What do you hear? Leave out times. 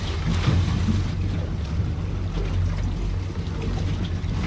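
Boat engine running at a steady pitch, under wind on the microphone and water noise.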